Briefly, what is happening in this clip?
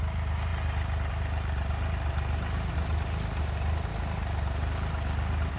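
Triumph Tiger Explorer XC's 1215 cc three-cylinder engine idling steadily through an aftermarket Arrow exhaust can.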